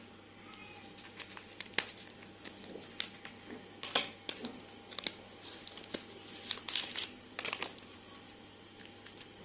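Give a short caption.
Handmade paper blind-bag packets, covered in clear tape, being cut, torn and handled: irregular bursts of paper and tape crinkling and tearing, with quieter stretches in between.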